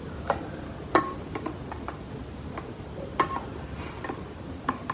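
Steel spoon clinking against a stainless steel bowl while stirring milkshake: about a dozen light, irregular clicks, a few ringing briefly.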